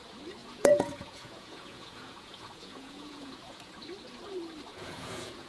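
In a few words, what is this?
dove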